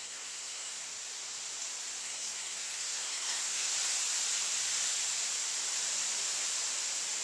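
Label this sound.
rain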